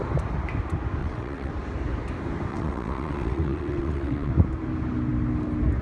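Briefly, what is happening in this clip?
Wind buffeting the microphone over a steady low rumble.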